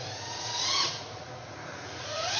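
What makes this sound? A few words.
drone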